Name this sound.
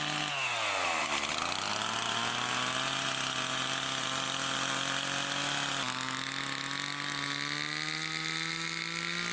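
chainsaw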